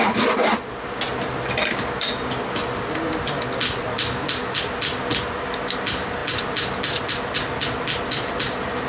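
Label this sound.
hand file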